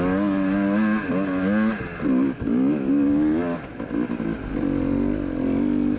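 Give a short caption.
Dirt bike engine running under constantly changing throttle.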